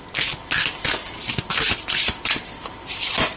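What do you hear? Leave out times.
A deck of tarot cards being shuffled and handled by hand: a run of short, irregular flicks and slaps.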